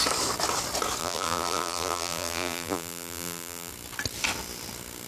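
Cake batter being stirred in a mixing bowl: a quick run of soft taps and scrapes of the utensil against the bowl, easing off about halfway through, with one sharper knock near the end.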